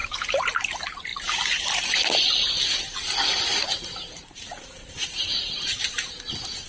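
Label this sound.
flowing water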